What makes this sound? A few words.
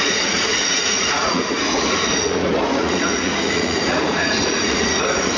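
train wheels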